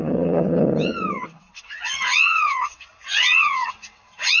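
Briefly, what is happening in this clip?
Domestic cat vocalising.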